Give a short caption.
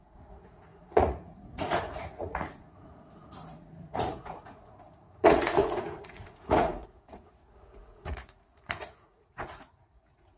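Footsteps crunching over fallen plaster and broken wood on an old wooden floor, in irregular clicks and crunches.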